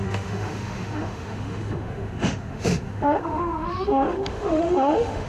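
Sea lions calling: two short, sharp barks a little under halfway through, then a run of wavering calls that rise and fall in pitch.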